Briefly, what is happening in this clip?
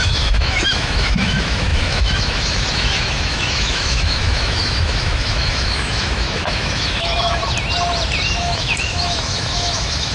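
Forest birds chirping and trilling all through.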